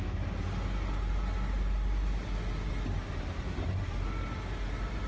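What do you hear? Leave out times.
Heavy diesel engines of a truck-mounted concrete pump and a concrete mixer truck running steadily while concrete is being pumped.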